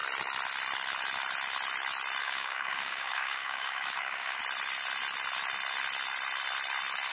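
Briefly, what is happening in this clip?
AC TIG welding arc on aluminum.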